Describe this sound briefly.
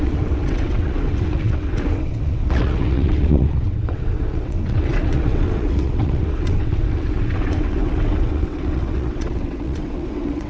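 Mountain bike riding down a dirt trail, heard from a chest-mounted action camera. Wind rumbles on the microphone over tyre noise, with frequent clicks and rattles of the bike over bumps and a steady buzz throughout.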